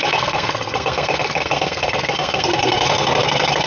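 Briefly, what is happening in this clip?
Stirlingkit M12b 2.6cc water-cooled four-stroke model gas engine running with a fast, even firing beat while it drives a small generator.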